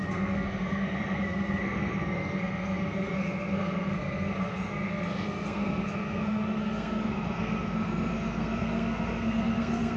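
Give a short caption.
Copenhagen Metro train running through a tunnel: a steady low rumble and hum, with the electric drive's whine slowly rising in pitch as the train gathers speed.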